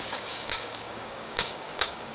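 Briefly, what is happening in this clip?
Camera shutters from several cameras clicking irregularly, a few dozen single sharp clicks.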